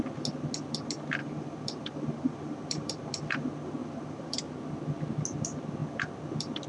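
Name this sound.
computer mouse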